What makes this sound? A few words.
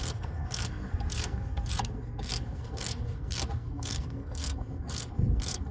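ratchet wrench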